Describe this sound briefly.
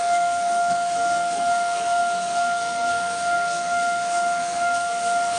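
A steady, unwavering high tone with fainter overtones, held without a break or change in pitch.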